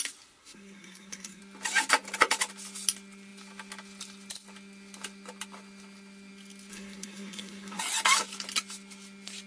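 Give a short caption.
Intermittent clicks, taps and scrapes of a hot glue gun, plastic pipe clips and a plastic water pipe being handled against a skirting board, with a few louder scraping bursts spread through.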